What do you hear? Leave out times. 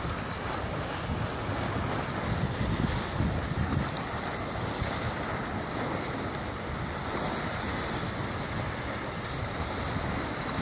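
Sea waves washing against a rocky shore, with wind blowing across the microphone.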